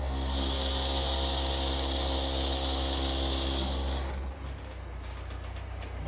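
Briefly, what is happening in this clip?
Car subwoofers driven by a DB Sound DBST1600.1D class D amplifier play a loud, steady low bass tone for an SPL test.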